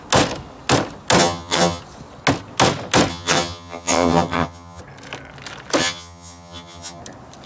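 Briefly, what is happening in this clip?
Rubber mallet knocking on an aluminum window frame in quick runs of sharp thunks, tapping the frame off a double-pane glass unit.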